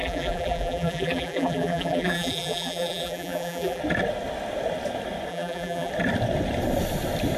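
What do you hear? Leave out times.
Muffled underwater sound of scuba divers' regulators and exhaled bubbles, heard through a camera housing.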